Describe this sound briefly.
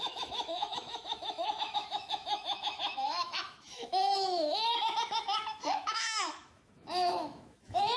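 A baby's belly laughter: two long runs of rapid, breathless laughing, with a few short, higher shrieks in between.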